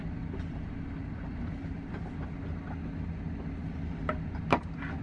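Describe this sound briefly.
Sharp plastic clicks and taps from a mobile Wi-Fi hotspot as its battery is fitted and its back cover snapped shut. A steady low hum runs underneath.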